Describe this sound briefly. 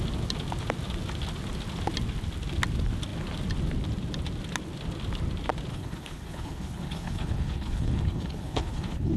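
Thunderstorm: a continuous low rumble of thunder under steady rain.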